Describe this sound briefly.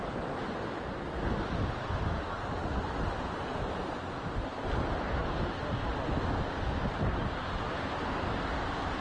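Small sea waves breaking and washing up a sandy beach in a steady surf, with wind buffeting the microphone.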